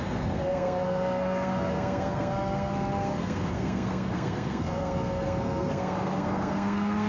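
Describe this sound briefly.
Motorcycle engine under way with heavy wind noise on the microphone.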